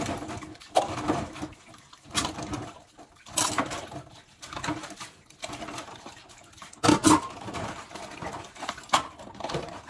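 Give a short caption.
Kitchen items being handled during cleaning.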